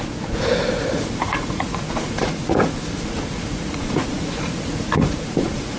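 Trading cards handled in a hand-held stack, giving scattered soft clicks and slides as cards are shifted. The two loudest taps come about five and six seconds in.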